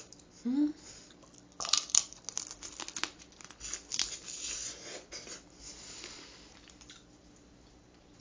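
Close-up eating sounds of a piece of steamed blue crab in spicy sauce: the shell crunching and crackling between the teeth, with wet chewing, in bursts that thin out near the end.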